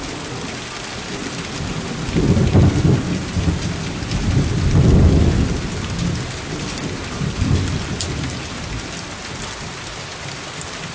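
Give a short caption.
Steady rain with rolling thunder.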